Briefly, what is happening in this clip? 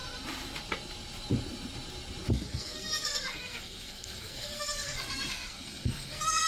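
Goats bleating off and on, a dozen or so wavering calls, with a few sharp knocks.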